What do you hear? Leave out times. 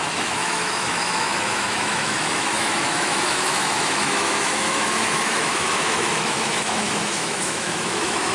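Heavy diesel box trucks passing slowly, with engines running and a steady hiss of tyres on wet pavement.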